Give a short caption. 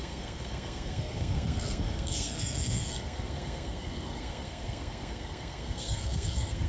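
Low rumbling wind noise on the microphone, with three short bursts of high hiss.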